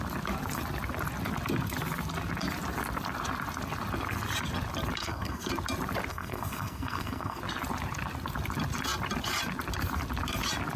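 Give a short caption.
Chicken drumsticks bubbling in their cooking liquid in an electric skillet, with wooden chopsticks clicking and scraping against the pan as the pieces are stirred and turned.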